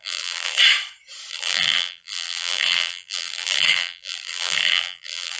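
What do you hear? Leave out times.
A man's forceful, rhythmic breathing during a kung fu punching breath drill.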